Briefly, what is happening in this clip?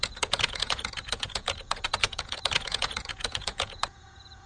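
Rapid typing on a keyboard.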